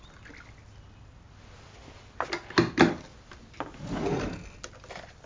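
Kitchen handling sounds from a plastic blender jar and utensils: a few sharp clicks and knocks about two to two and a half seconds in, then a short soft rustling smear about three and a half seconds in, and more light clicks near the end.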